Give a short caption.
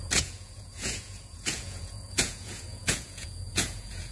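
Insects chirring steadily in a constant high drone.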